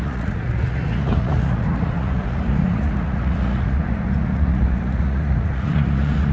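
Steady low rumble of distant city traffic, with a faint constant drone underneath.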